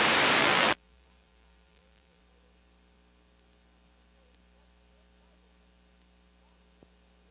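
A loud burst of VHS tape static, an even hiss, lasting about a second and cutting off sharply. It is followed by a low steady mains hum from blank tape playback.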